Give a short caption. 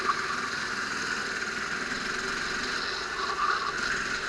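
Go-kart engine heard onboard at racing pace, the revs rising and falling lap after lap through the corners, with a high squeal in places and short louder bursts.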